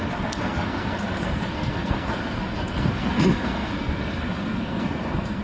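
Union Pacific freight train's boxcars rolling along the track, steel wheels rattling and clacking on the rails, with one sharper, louder clank a little past halfway through.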